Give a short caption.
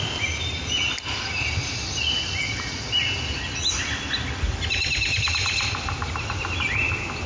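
Several songbirds singing in spring woodland, short phrases and a few rapid trills, over a steady low rumble.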